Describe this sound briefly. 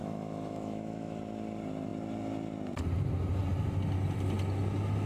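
Tractor engine running steadily under load while driving a front-mounted snowblower.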